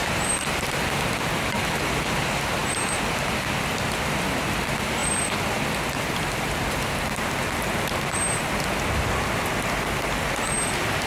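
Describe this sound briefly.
Steady rain falling.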